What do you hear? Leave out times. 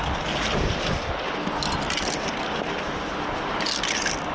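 Aerosol spray cans being handled and packed into a backpack: a few sharp clinks and knocks of metal cans, with rustling and scraping of the bag, over a steady background hum.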